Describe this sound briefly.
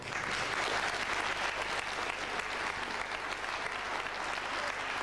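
Audience applauding.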